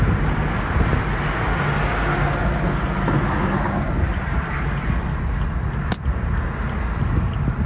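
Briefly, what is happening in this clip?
Steady road and wind noise from a BMW 4 Series convertible driving at speed on a highway with the top down.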